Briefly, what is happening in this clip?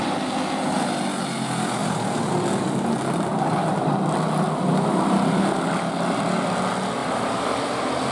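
A pack of pure stock race cars running together around the track, their engines blending into one steady drone.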